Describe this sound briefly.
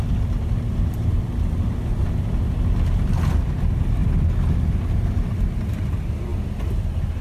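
Road and engine noise heard from a moving vehicle.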